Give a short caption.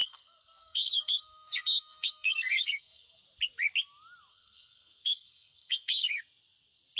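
Red-whiskered bulbul giving its 'ché' scolding chatter: runs of short, quick notes in bursts with brief gaps. These are agitated calls of the kind played to rouse other bulbuls to sing and fight.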